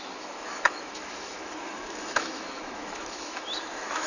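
Steady outdoor hiss with two short rising bird chirps, one at the start and one near the end, and two sharp clicks, about one and two and a half seconds in.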